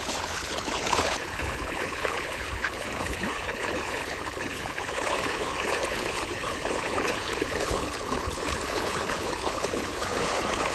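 Steady running water, a continuous trickling flow at even level.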